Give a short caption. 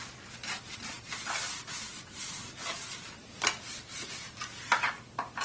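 Hands pressing and stretching pizza dough into an oiled baking pan.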